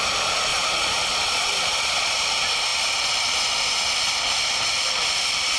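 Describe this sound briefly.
Gas flare at a discovery well burning gas, a loud steady rushing noise of gas and flame with no breaks.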